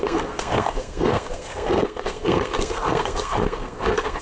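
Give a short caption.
Biting and crunching through frozen pieces of coloured ice, close to the microphone: a dense, continuous run of crisp cracks mixed with chewing.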